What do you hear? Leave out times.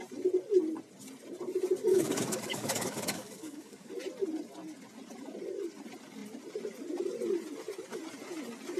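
A loft full of domestic pigeons, fantails among them, cooing over and over in low, rolling calls that rise and fall.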